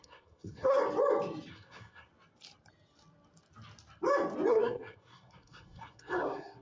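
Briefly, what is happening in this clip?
A dog barking repeatedly.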